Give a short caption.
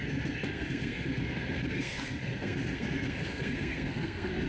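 Freight train wagons passing at high speed, a steady rumble of wheels clattering on the rails.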